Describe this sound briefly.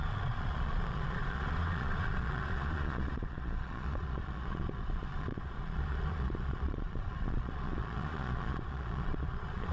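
Steady loud cockpit noise of a Eurofighter Typhoon in low-level flight: a deep engine rumble mixed with air rushing over the canopy, with scattered short knocks and rattles. Heard from inside the cockpit.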